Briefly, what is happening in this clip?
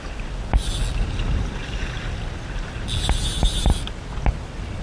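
Choppy seawater slapping and splashing against a plastic kayak hull, with wind rumbling on the microphone.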